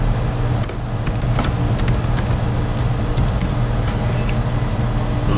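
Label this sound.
computer keyboard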